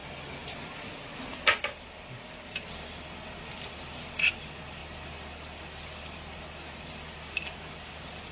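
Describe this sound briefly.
A steady low hum, broken by a handful of sharp clicks and knocks from utensils and containers handled while a crepe is made.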